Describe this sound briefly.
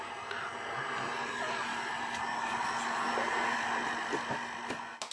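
Handheld hot air gun running, its fan blowing a steady rushing hiss of air.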